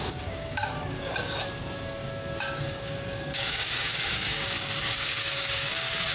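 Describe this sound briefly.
Diced tomatoes sizzling in hot oil in a stainless steel frying pan, in two loud spells that die down.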